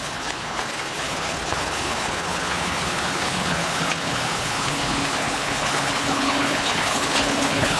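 A heavy truck's engine drone grows louder as the truck approaches, under a steady hiss. Its hum steps up to a higher pitch about halfway through.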